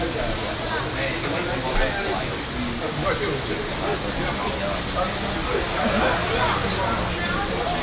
Xin 3rd Rd., Zhongzheng Dist., Keelung City - Old Quarter
Old Quarter, Breakfast shop, Rainy day, Traffic sound, Binaural recordings, Sony PCM D100+ Soundman OKM II